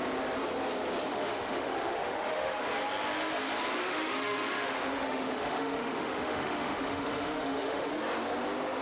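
Ducati Desmosedici GP21 MotoGP V4 engine running loud as the race bike pulls away and rides down the pit lane, its pitch wavering up and down.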